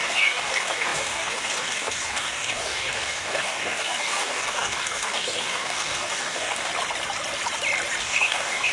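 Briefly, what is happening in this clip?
A thin stream of water trickling and splashing steadily from a small tube onto toy tractors, rinsing off the mud.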